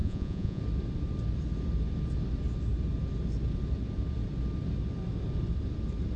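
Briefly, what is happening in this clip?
Steady low rumble inside an Embraer 190 airliner's cabin in flight: the noise of its turbofan engines and the airflow, with a faint steady high tone throughout.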